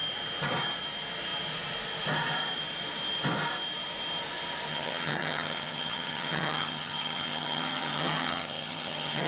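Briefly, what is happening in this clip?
Steam locomotive chuffing slowly.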